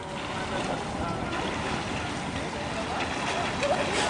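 Wind rumbling on the microphone over steady outdoor ambience, with faint voices in the background.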